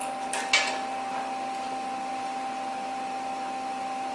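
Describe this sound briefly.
MIG welding on heavy steel.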